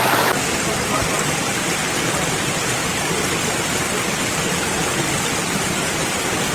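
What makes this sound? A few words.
stream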